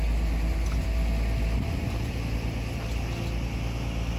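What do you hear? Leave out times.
Cable ferry's engine running: a steady low rumble with a steady hum above it, and irregular low buffeting over it.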